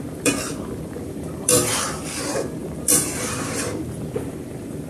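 Spatula knocking and scraping against a steel kadai while stirring a simmering jute-leaf broth: three sharp strokes just over a second apart, the last two loudest, each trailing a short scrape.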